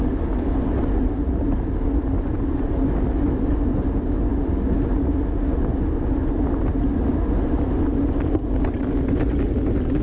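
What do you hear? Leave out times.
Wind rushing over the camera microphone of a bicycle at racing speed: a steady, loud rush with a low hum beneath it.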